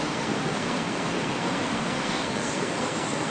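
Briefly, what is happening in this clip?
Rushing water from a mountain waterfall or cascading stream, a steady even rush.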